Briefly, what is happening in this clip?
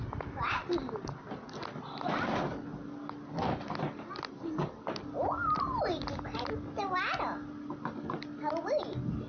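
A child's voice making wordless playful calls and squeals, rising and falling in pitch.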